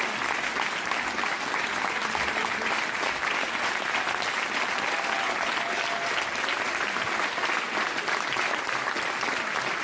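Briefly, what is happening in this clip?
Theatre audience applauding: many hands clapping in a dense, steady patter.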